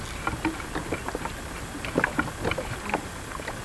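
Irregular light knocks and clatter on a small fishing boat, over water lapping and a low rumble of wind.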